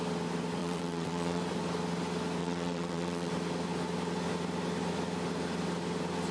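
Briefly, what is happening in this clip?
Aircraft engine running at a steady cruise, heard from on board: a loud, unchanging drone with several steady tones over a noise floor.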